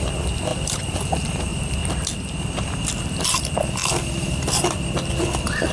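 People eating at a table: chewing and crunching, with scattered crisp snaps and clicks as fresh lettuce and greens are torn and bitten, over a steady low hum and a thin steady high tone.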